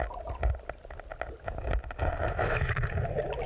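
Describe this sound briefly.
Muffled water sloshing and gurgling heard through a camera held underwater in shallow sea, with scattered sharp clicks and knocks.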